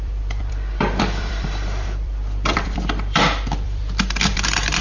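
Oracle cards handled on a table: a click and a soft sliding hiss as a card is pushed across the surface about a second in, a sharp knock a little after three seconds, then a quick run of crisp clicks as the deck is shuffled by hand.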